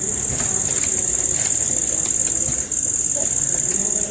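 Crickets trilling: one steady, high-pitched continuous trill that breaks off briefly twice, a little after two and a half seconds in and again near the end.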